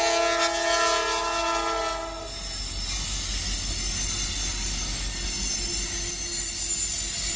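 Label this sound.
freight train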